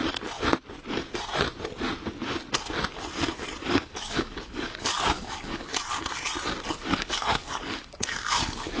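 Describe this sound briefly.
Soft freezer frost being bitten and chewed close to a clip-on microphone.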